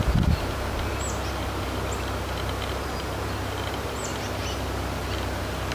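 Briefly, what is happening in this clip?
Outdoor ambience.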